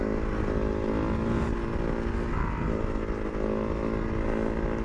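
Husqvarna SMR 510 supermoto's single-cylinder four-stroke engine running steadily under way, its note changing briefly about two and a half seconds in before holding steady again.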